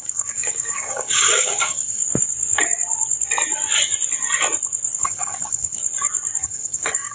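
Metal spoon stirring fish curry in a clay pot, with a few sharp knocks and scrapes of the spoon against the pot's rim and side. A steady high-pitched insect trill, likely crickets, runs underneath throughout.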